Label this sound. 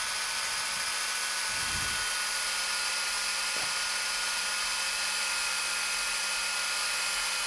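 electric drill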